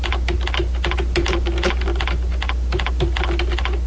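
Computer keyboard keys clicking as text is typed: a quick, uneven run of keystrokes over a steady low hum.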